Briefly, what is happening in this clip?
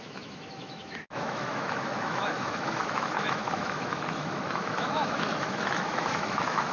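Footsteps on asphalt.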